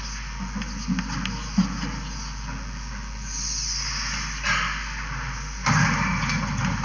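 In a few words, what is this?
room noise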